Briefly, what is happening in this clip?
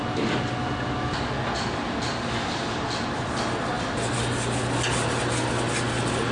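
Knife blade being sharpened on a whetstone.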